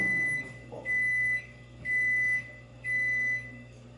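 Microwave oven beeping four times at the end of its timed heating cycle, signalling that it has finished: four long, evenly spaced, high-pitched beeps about a second apart.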